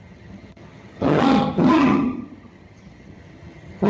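A man's voice in one loud, drawn-out shout of about a second, with a brief break in the middle, set between quiet pauses.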